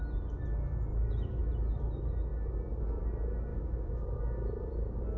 Rain, trains, clangy bells, autumn robin, ravens, stream from the Schöneberger Südgelände nature reserve, Berlin, Germany - Clangy bells, an autumn robin sings, fast train, distant helicopter
Nearer clangier bells begin. A distant robin sings – nice to hear in the cold autumn. A train passes at speed joined by a droning helicopter.
Deutschland, 28 November 2021